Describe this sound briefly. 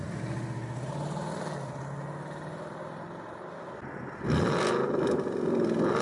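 2015 Ford Mustang GT's 5.0 V8 through an Armytrix valved catback exhaust.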